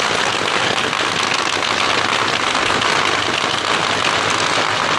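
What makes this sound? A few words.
race car engine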